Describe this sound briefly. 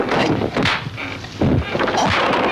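A rapid run of dull wooden thunks and thuds: feet landing on wooden stools and kicks against wooden training poles during a kung fu workout.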